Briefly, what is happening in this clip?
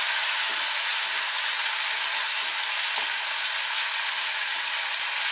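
Onions and spice paste frying in hot oil in an aluminium kadhai, sizzling steadily, while a wooden spatula stirs them with a few faint scrapes against the pan.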